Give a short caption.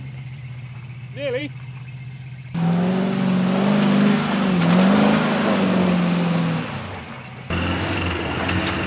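Land Rover engines revving and labouring off-road in mud and on a steep bank, the pitch rising and falling, over several abrupt cuts. The last stretch is a steady engine drone.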